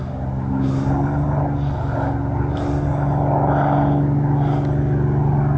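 Engine drone of a single-engine propeller fighter plane flying overhead, steady, with a slight rise in pitch about half a second in. It is loudest about three and a half seconds in as the plane comes closer.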